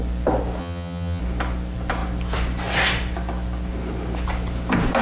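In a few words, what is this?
drill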